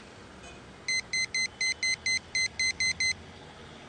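Mobile phone keypad beeping: about ten short, identical high-pitched beeps in quick, slightly uneven succession, starting about a second in, as a phone number is keyed in.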